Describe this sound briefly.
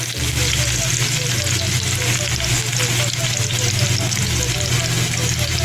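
Chopped garlic and sliced red onion sizzling in hot oil in a stainless steel frying pan, with a spatula scraping and knocking against the pan as it is stirred.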